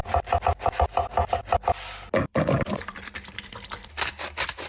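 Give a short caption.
A run of kitchen prep noises with no voice.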